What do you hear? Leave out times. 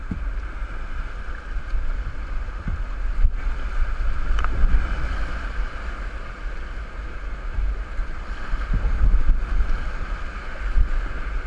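Rushing whitewater of a river in flood churning around a kayak running rapids, a steady roar with surges and irregular low thumps of water and wind buffeting the microphone.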